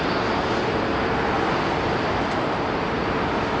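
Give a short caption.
Jet airliner engines heard as a steady, even rumble that neither rises nor falls, from a plane coming in to land.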